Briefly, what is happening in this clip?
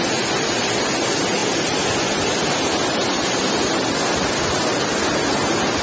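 Steady, even rush of a waterfall's cascades falling into a pool.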